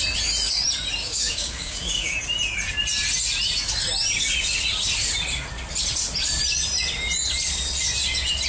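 Many caged oriental magpie-robins singing at once: a dense chorus of overlapping high whistles and chirps, over a low steady rumble.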